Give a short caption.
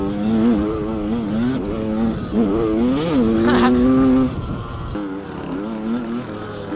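Suzuki RM 80/85 two-stroke motocross engine under way, its pitch rising and falling with the throttle.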